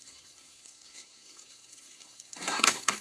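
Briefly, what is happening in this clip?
Garden hose running water into a dog's wading pool with a steady trickle, broken by louder splashing as the dog moves through the water.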